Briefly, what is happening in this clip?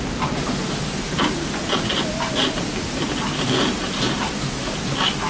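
Light, irregular scratching and scraping as old foam-surround residue is rubbed off the rim of a speaker woofer with a folded abrasive sheet.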